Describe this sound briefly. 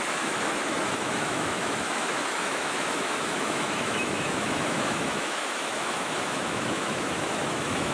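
Muddy floodwater of the Sutlej rushing and churning through and past a barrage: a loud, steady rush.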